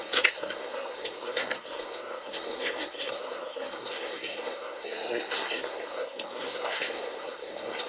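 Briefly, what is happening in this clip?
Electrolux Turbo LT12B top-loading washing machine washing a load at its high water level. The motor hum pulses in a quick, even rhythm as the clothes are churned.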